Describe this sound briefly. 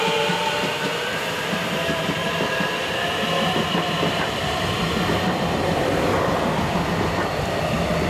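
Taiwan Railway EMU900 electric multiple unit pulling out and accelerating past. Its traction motors whine in several tones that rise steadily in pitch as it gathers speed, over the rumble of its wheels on the rails.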